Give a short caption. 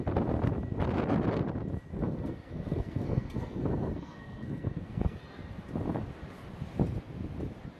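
Wind buffeting a phone's microphone: a gusty, uneven rumble, with a faint steady high tone running through most of it.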